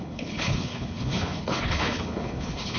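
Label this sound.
room tone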